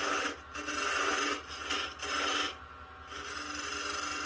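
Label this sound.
wood lathe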